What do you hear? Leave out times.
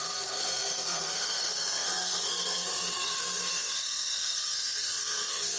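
Angle grinder with a cut-off disc cutting through a galvanized steel stay pipe. It starts abruptly and runs steadily and loudly, a harsh grinding hiss with ringing tones that shift in pitch as the disc bites into the pipe.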